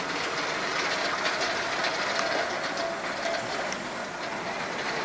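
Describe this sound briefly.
Heavy rain heard through a window glass, a steady wash of noise with a faint steady hum under it.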